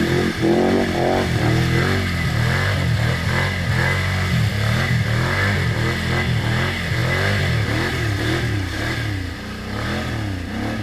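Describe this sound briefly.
ATV engine revving hard while churning through deep mud, its pitch swinging up and down with the throttle.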